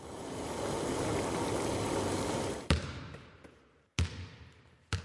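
Espresso pouring in a thin stream into a cup, a steady trickle for about three seconds. Then four sharp thuds, each with a short ring-out, coming closer together.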